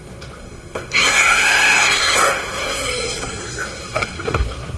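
Cordless drill driving a screw into steel tube framing: the motor spins up suddenly about a second in, runs steadily for just over a second, then is let go and winds down with a falling whine. A few light clicks and a low thump follow near the end.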